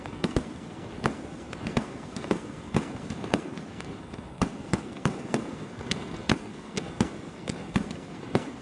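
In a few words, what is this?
firework barrage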